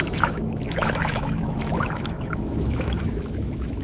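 Water bubbling and gurgling underwater, in short scattered bursts over a low steady hum.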